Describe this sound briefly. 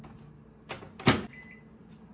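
Kitchen sounds of breakfast being made: a steady low hum under handling noise, with a few sharp clacks of a bowl and the microwave.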